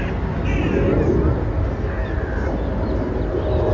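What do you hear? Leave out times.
Jet airliner rumbling steadily overhead.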